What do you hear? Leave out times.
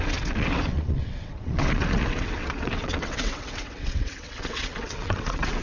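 Mountain bike riding fast down a dirt downhill trail: wind rumbling on the microphone, tyres running over dirt and rock, and a steady patter of clicks and rattles from the bike.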